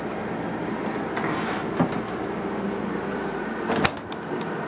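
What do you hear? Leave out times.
Refrigerator running with a steady hum while its door stands open, with a few light clicks and knocks as an aluminium beer can is lifted off the shelf and handled.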